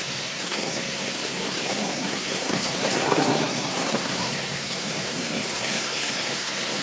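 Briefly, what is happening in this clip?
Water splashing and pouring through a breach being opened in a beaver dam of sticks and mud. The flow swells a couple of times as the gap is worked open, with a few sharp clicks.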